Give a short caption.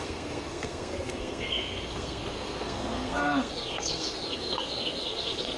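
Cattle mooing.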